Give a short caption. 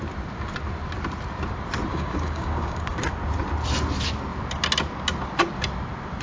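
Scattered small clicks and metallic ticks of a screwdriver working the terminal screws and wires inside a steel electrical control box, over a low steady background hum.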